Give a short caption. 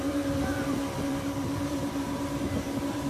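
Jet boat running at speed.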